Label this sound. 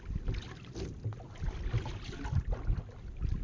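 outrigger canoe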